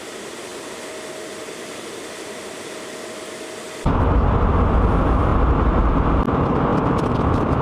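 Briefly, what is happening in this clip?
Airliner cabin noise in flight: a loud, steady deep rumble with a hiss.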